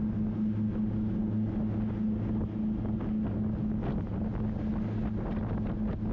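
Jet boat's engine running at a steady pitch while underway, with wind buffeting the microphone.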